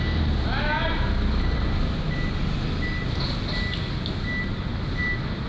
Beichen St., Magong City - Garbage truck
Garbage truck, Next to the market
Magong City, Penghu County, Taiwan, 21 October, ~13:00